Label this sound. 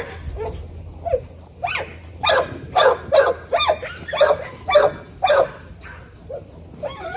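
dog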